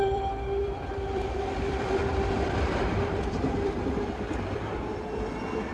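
Light rail train passing close by: a steady rumble of wheels on rail with a sustained humming tone. It starts abruptly and fades out near the end.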